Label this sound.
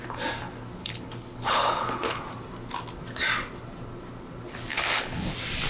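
handling noise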